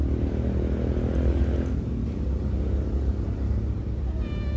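Low rumble of a motor vehicle's engine running close by, strongest in the first two seconds. Near the end a cat gives a short meow.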